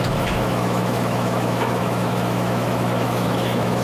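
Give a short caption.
Steady electrical hum of aquarium equipment such as a pump, under a constant hiss of moving water and bubbles.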